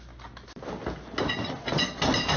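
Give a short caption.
A cardboard box holding a flat-packed metal shoe rack is handled, with a few sharp knocks and thumps.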